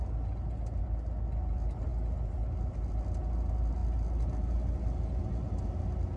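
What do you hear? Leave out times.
Semi truck's diesel engine and tyres droning steadily inside the cab while driving on a snow-covered highway.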